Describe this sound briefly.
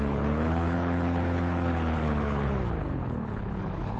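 Paramotor engine and propeller running hard in flight with wind rushing past. The engine note dips and climbs again several times as the throttle is eased and reopened.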